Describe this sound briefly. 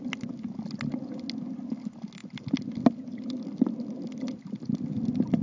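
Muffled underwater sound picked up by a camera held below the surface over a coral reef: a steady low rumble of moving water with many small scattered clicks and crackles.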